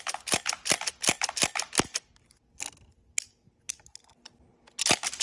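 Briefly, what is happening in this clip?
FN Herstal CO2 airsoft shotgun firing on three-round burst.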